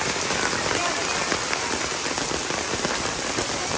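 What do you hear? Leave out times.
Heavy rain pouring onto wet paving, a dense, steady wash of falling water.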